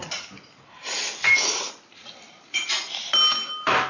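Metal cutlery clinking against ceramic bowls during a noodle meal, with a few ringing clinks in the second half.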